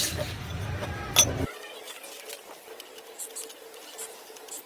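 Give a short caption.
Steel spanners clinking and scraping on a donkey water pump's gland nut as it is tightened down to press new gland rope packing around the shaft.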